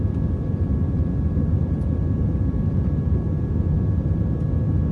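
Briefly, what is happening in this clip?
Steady cabin noise of an airliner climbing after takeoff: engines and airflow make a low, even drone, with two faint steady high tones over it.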